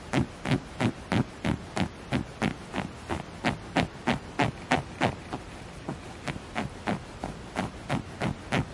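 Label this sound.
fabric scratching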